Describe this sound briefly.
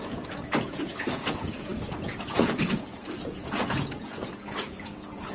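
Water splashing and sloshing in irregular strokes, with a faint steady hum underneath.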